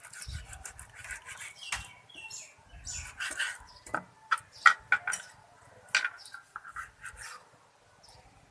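Kitchen knife slicing raw chicken breast on a plastic cutting board, with scattered faint clicks of the blade meeting the board. Short bird calls sound in the background, the loudest about five seconds in.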